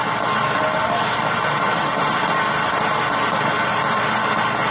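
A large conference audience applauding steadily, heard through a television's speaker.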